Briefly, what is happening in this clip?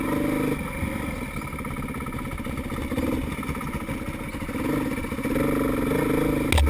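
Honda CRF450X single-cylinder four-stroke dirt bike engine running under way, revs rising and falling with the throttle. Now and then a sharp knock or clatter as the bike hits ruts and roots.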